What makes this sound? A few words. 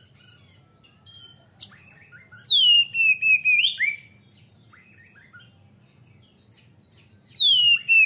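magpie-robin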